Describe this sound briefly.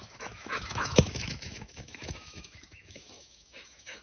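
A spaniel-type dog breathing and moving close by, among a run of short rustles and clicks of movement through grass.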